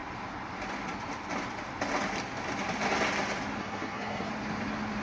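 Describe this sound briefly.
Garbage truck running with its Rotopress rotating-drum compactor turning, crushing bulky household waste.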